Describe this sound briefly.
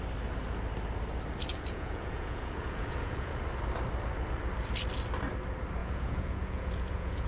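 Case Vestrum CVX tractor's diesel engine running steadily, powering a Holzknecht HS850 cable winch, with scattered light clicks and rattles.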